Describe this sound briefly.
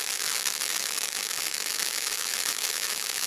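Shogun 'Zip and Zing' 200 g fountain firework burning.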